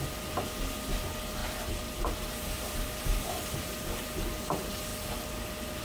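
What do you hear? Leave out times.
Wooden spatula stirring and scraping a thick onion-and-spice masala in a nonstick frying pan, with a light sizzle, three sharp clicks, and a steady faint hum underneath.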